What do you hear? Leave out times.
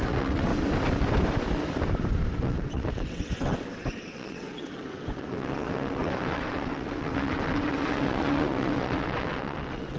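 Electric go-kart racing, heard from the driver's helmet: the motor's whine rises and falls in pitch with speed through the corners. Surges of rushing wind noise on the helmet microphone come and go over it.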